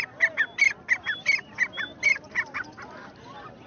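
Caged birds calling: a rapid run of harsh squawks, about three a second, that stops about three seconds in.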